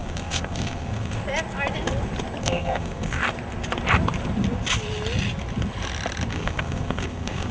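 Flip-flops slapping and feet stepping on asphalt in an irregular run of clicks, with a few short high vocal sounds from a small child.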